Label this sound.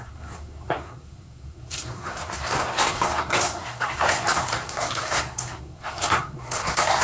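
wooden skewers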